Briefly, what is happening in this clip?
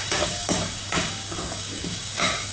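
Spatula scraping and knocking against a kadai as onions and garlic are stirred, in irregular strokes over a steady sizzle of frying in oil.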